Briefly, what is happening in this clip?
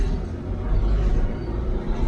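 Cabin noise inside a 2013 Ford Figo diesel hatchback on the move: a steady low road-and-engine hum.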